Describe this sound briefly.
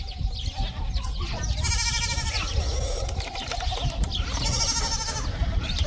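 Livestock bleating.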